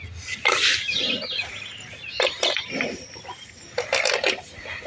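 Water buffalo drinking from a tub of water: irregular slurps and sucks of water in short bursts a second or two apart.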